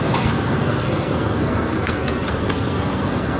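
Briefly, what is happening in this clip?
Steady running hum of a motor-driven concrete mixer.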